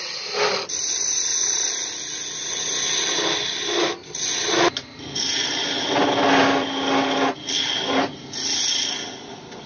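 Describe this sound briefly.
Wood lathe turning a branch blank while a hand-held gouge cuts into the spinning wood. It makes a hissing scrape that comes and goes in many short strokes with brief pauses between them.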